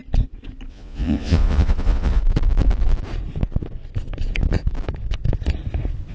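Handling noise of a small action camera being picked up and repositioned: fingers rubbing and scraping over the camera and its mount, with many small knocks and a low rumble, loudest from about one and a half to three seconds in.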